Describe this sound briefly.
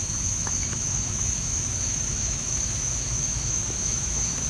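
A steady high-pitched chorus of insects.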